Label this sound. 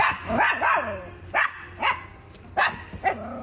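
dog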